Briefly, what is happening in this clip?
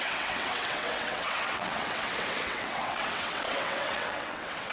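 Ice hockey play on the rink: skate blades scraping the ice under a steady rink din, cut by four sharp cracks of sticks, puck and boards.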